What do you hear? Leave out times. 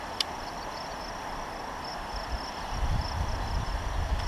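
Insects chirring in a steady, high, even drone.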